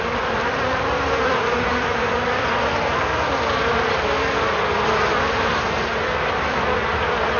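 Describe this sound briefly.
Ouessant black honeybees buzzing in numbers around their hives: a steady hum of many overlapping, wavering pitches.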